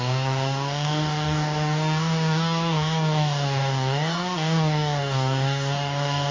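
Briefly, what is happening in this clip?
Stihl MS 660 two-stroke chainsaw running at full throttle while bucking a log, its engine note held high and steady under load.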